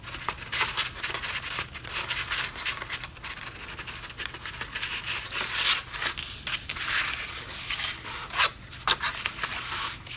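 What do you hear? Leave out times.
Card stock being handled.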